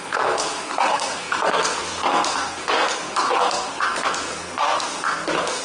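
High-heeled shoes clicking on a hard tiled floor: a woman walking at a steady pace, about three steps every two seconds, each click ringing briefly in a large room.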